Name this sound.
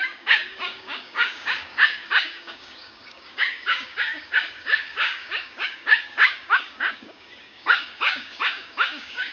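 dog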